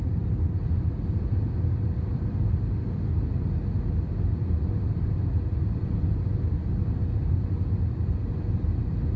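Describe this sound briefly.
Steady cabin noise inside an Airbus A321 descending on approach: a deep, even rumble of engines and airflow, with a faint steady hum over it.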